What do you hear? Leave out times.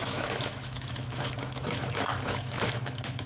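Irregular crinkling and rustling of handled packaging and dishes.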